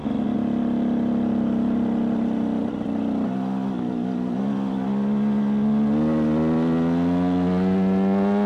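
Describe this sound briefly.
KTM EXC 125 two-stroke single-cylinder engine pulling the bike along, heard from the rider's seat.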